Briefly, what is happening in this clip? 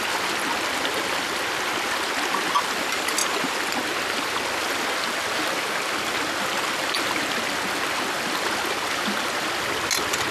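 River water flowing steadily, with a few short sharp clicks over it.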